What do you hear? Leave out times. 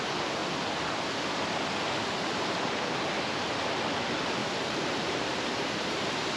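River rapids rushing.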